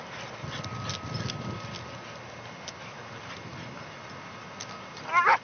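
Two dogs play-fighting: a low growl about half a second in, then one short, high bark just before the end, the loudest sound.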